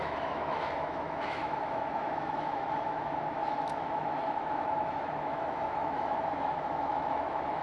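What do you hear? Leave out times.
Vagonmash S81 metro train with DK-117 traction motors running through the tunnel, heard from inside the passenger car: a steady loud rumble with a constant whine.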